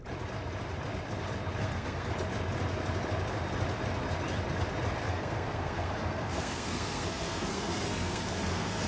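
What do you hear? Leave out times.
Large salt-harvesting machine running with a steady low hum, with water pouring and splashing.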